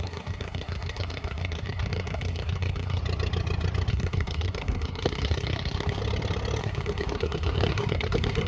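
Allis-Chalmers WD tractor's four-cylinder engine running steadily as the tractor drives along in gear, gradually growing louder. The carburettor is in need of major work.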